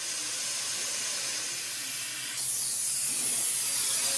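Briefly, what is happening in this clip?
Automatic power drill running as it drills a hole through the carbon-fibre wing skin.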